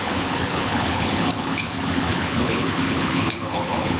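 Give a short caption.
A metal fork scraping and clinking against an aluminium frying pan as spaghetti is tossed with the egg and cheese mixture for carbonara, with short clatters of pan and utensils over a steady background hum.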